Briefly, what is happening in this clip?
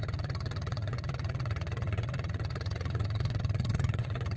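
Small motor of a homemade toy tractor running steadily as it pulls a soil-loaded trolley, a continuous low drone.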